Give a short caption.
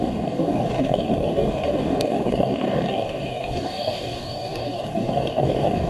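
Scuba breathing heard underwater through a camera housing: a muffled bubbling rush of exhaled air that swells and eases.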